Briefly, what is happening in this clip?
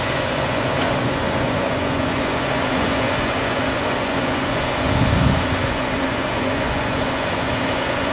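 Steady outdoor traffic rumble.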